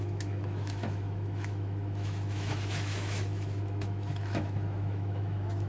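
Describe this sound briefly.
Microwave oven running with a steady low hum, while handfuls of fresh spinach leaves are rustled and moved about in a glass bowl.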